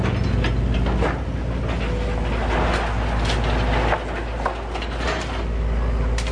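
Excavator's diesel engine running steadily under load, with irregular knocks and clatter of breaking timber and tiles as the building is demolished.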